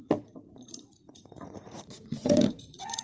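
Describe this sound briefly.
Scattered light metal clicks.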